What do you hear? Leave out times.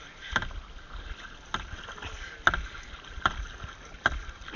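Kayak paddling.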